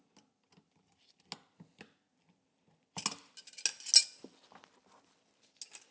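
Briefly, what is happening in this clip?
Pliers clicking and clinking against a metal hose clamp as it is worked up a dishwasher hose: scattered small metallic clicks.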